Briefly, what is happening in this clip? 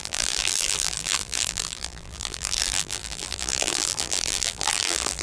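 Foil wrapper of a Topps Tier One baseball card pack crinkling and tearing as it is ripped open by hand, a dense irregular crackle.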